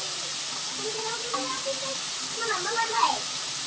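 Hot oil sizzling steadily as fries fry in a pot on the stove, with quiet voices talking in the background.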